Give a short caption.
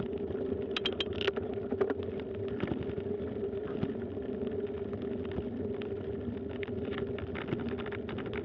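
Riding noise from a camera mounted on a moving bicycle.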